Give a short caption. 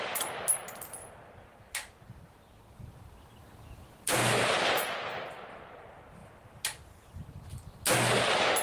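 DPMS Oracle AR-15 semi-automatic rifle firing .223/5.56 reloads.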